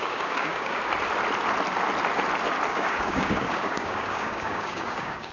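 Audience applauding, a steady clapping that dies away near the end.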